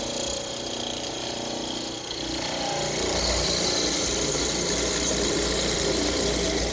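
Benchtop hollow-chisel mortiser running with a steady motor hum. About two seconds in, its half-inch chisel and centre auger bit plunge into a heart pine leg, and the cutting grows louder for about four seconds before dying away near the end.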